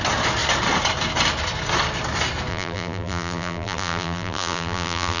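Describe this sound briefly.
Shopping cart rattling and clattering as it rolls across parking-lot pavement, with frequent knocks and louder spells. A faint chord of steady tones comes and goes a few times.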